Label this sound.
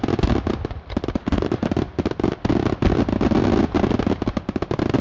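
fireworks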